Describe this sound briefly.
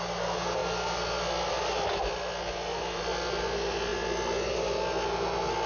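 Mabru SC05DC 12 V DC cabin air conditioner running: a steady rush of air over a low steady hum.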